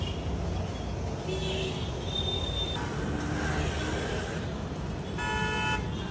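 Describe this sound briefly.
Street traffic noise, a steady rumble of passing vehicles.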